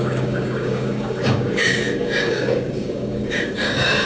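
A woman crying: several sniffs and sobbing breaths in the second half, over a steady low hum.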